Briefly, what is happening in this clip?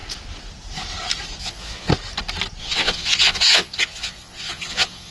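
Hand work on a bushcraft shelter: repeated sharp cracks and knocks over a rustling of dry brush.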